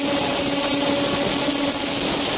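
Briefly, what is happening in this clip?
Granbo ultrasonic cleaner running with glasses in its water-filled tank: a steady buzzing hum over a hiss.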